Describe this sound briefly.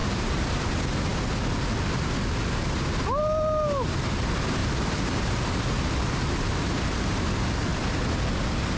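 Victoria Falls at peak flow: a loud, steady roar of falling water and drenching spray, heaviest in the low end.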